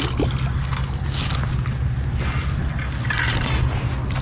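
A hooked skipjack herring splashing at the water's edge as it is reeled in and swung up out of the water, with a few irregular splashy, scraping bursts over a steady low hum.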